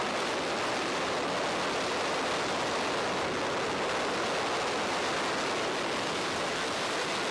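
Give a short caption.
A skydiver's camera first picks up a lower rumbling noise.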